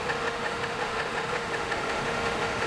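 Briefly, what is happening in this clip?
1989 Unimog FLU419 SEE's diesel engine idling steadily.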